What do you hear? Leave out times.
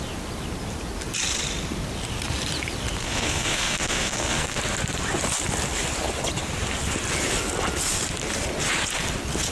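Steady outdoor hiss with a few faint rustles and clicks scattered through it, from someone moving about on dry grass and fallen leaves.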